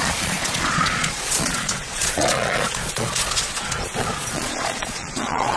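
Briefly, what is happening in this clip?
Mountain gorillas moving through bamboo: stems cracking and rustling in many sharp snaps, with several short animal calls.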